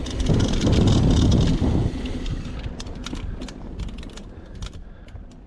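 Mountain bike riding downhill: tyre and trail noise with wind buffeting the microphone, loud for about two seconds and then fading as the bike slows, with scattered sharp ticks and rattles from the bike through the quieter part.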